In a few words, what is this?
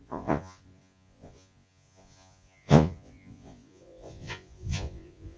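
metal pan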